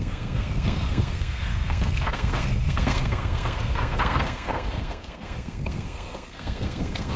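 Wind buffeting an action camera's microphone as a mountain bike descends a dirt trail, with a steady low rumble. Tyres run over dirt, and the bike rattles and knocks on the bumps.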